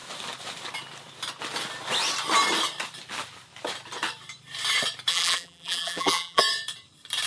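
Black folding metal table frame being unpacked and opened out by hand, its metal poles and hinges clinking and rattling against each other in irregular clusters.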